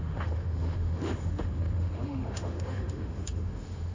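Indistinct voices talking over a steady low rumble, with a few sharp clicks; the loudest click comes about three and a half seconds in.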